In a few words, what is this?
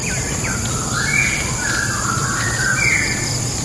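bird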